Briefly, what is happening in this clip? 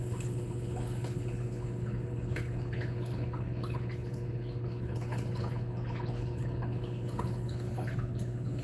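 Reef aquarium equipment running: a steady low pump hum, with water trickling and dripping.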